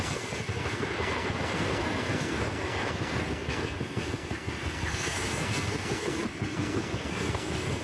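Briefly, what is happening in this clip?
VL11 electric locomotive hauling a freight train.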